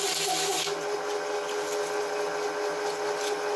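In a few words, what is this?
lathe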